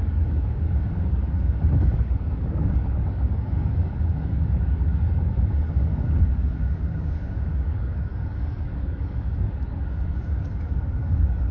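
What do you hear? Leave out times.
Steady low road rumble inside a moving car's cabin: tyre and engine noise at cruising speed.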